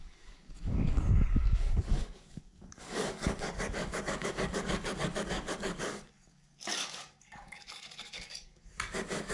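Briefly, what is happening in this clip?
Stiff plastic scrub brush scrubbing wet carpet pile in fast, even back-and-forth strokes, working a vinegar, salt and water solution into a rust stain.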